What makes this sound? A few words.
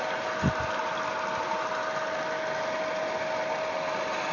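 drill press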